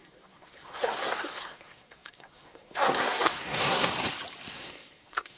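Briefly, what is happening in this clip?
A hooked fish thrashing at the surface of shallow water as it is played in on a rod, in bursts of splashing and sloshing with quieter pauses between.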